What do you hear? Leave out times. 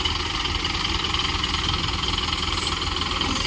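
Diesel engines of a farm tractor and a backhoe loader running steadily together under load as the backhoe pushes the tractor's loaded trolley.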